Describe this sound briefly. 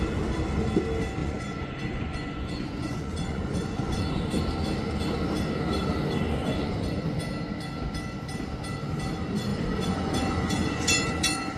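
EXO diesel commuter train running, a steady hum with several fixed tones.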